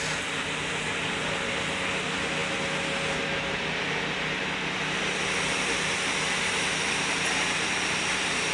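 Steady droning hum with a hiss over it and a few faint low tones, unchanging throughout.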